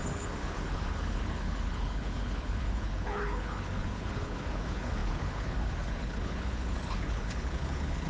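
Steady city street traffic, with cars and vans passing and a low engine rumble. About three seconds in there is a brief burst of short beeps.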